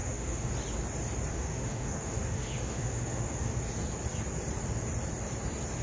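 Steady, high-pitched chorus of summer insects, an unbroken even trill, over a low rumble.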